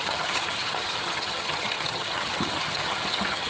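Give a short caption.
Chopped onions sizzling in hot mustard oil in an aluminium karahi, a steady frying hiss with scattered small crackles.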